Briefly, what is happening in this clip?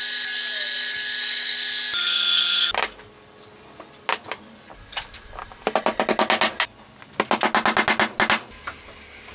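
Workshop power tools in turn.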